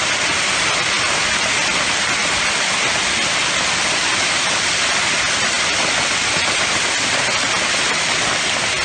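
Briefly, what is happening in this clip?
Heavy hail mixed with rain pelting the ground, a dense, steady hiss.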